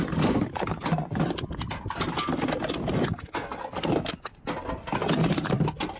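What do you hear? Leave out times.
Aluminium drink cans, plastic bottles and cartons clattering and scraping against each other and a plastic recycling bin as a gloved hand rummages through them: a constant, irregular stream of knocks and rattles.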